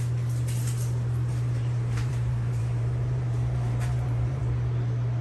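Regency Cabana ceiling fan running, its motor giving a strong, steady low hum, with a few faint clicks here and there.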